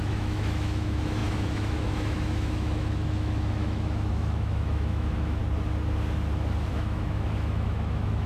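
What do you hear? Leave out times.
Steady engine drone of a 1997 Albin 34 motor yacht under way, with rushing wake water and wind on the microphone.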